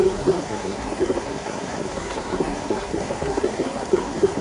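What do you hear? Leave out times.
Steady bubbling and gurgling of air-driven aquarium sponge filters, with a faint steady hum beneath.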